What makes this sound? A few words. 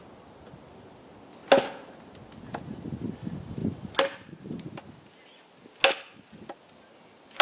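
machete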